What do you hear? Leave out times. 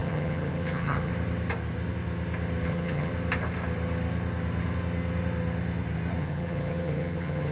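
Caterpillar 340D2 L hydraulic excavator's diesel engine running steadily under load with a constant high whine while it loads coal into a dump truck.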